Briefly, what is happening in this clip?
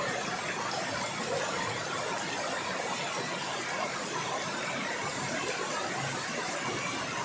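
Heavy, pouring rain falling on the leaves of trees: a steady, even hiss.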